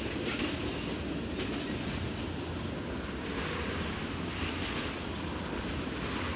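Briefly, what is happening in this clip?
Freight cars of a CPKC manifest train, covered hoppers and tank cars, rolling past with a steady rumble and wheels clicking over the rail.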